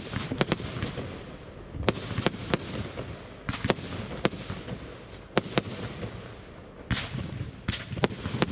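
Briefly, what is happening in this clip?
Fireworks display: a dense, continuous barrage of sharp bangs and crackling shell bursts.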